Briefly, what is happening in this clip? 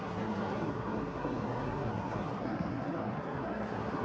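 Steady traffic noise from vehicles on an elevated expressway, an even rumble and hiss that barely changes.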